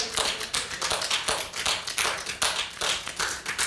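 Several people's hands tapping quickly and unevenly on a wooden floor, a dense run of overlapping light taps several times a second.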